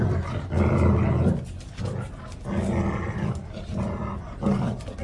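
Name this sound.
dog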